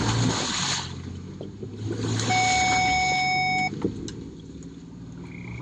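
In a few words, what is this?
car horn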